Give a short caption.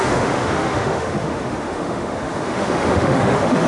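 Wind and small waves lapping along the shallow lake shore.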